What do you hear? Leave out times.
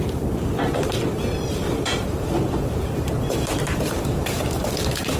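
Scattered light clicks, taps and knocks of metal parts being handled as a rear fender is test-fitted to a mini chopper frame.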